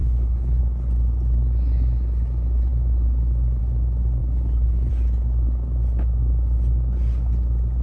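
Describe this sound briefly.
Steady low room rumble with a faint hum behind it, and a few faint ticks, likely the pencil on the paper and desk.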